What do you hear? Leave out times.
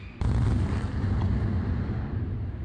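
Daytime fireworks.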